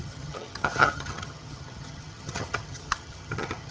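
Handling noises: a few clicks and knocks as a cordless impact driver and its battery pack are taken out of a moulded plastic carrying case. The loudest is a short clack about a second in.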